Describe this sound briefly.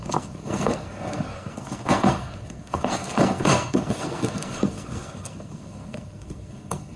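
A small cardboard Lego box being opened by hand: scattered sharp snaps and clicks as the tape seals are cut with a knife and the flaps pulled open.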